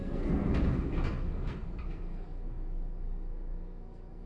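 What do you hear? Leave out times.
Interior running noise of a Sotetsu 8000 series electric train car at steady speed.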